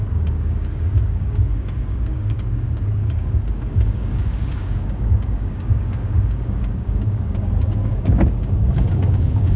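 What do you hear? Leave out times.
Car driving, heard from inside the cabin: a steady low engine and road rumble.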